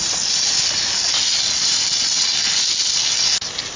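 Pork jowl (tontoro) sizzling steadily in a small skillet over a campfire. The sizzle cuts off suddenly near the end, leaving a quiet background with a few faint clicks.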